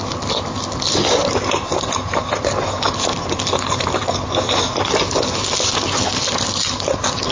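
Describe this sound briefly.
Close-miked eating of braised pig tongue: biting and chewing with an irregular run of sharp mouth clicks and smacks.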